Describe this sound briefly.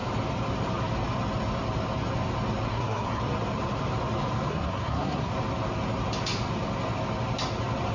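Steady machine hum throughout.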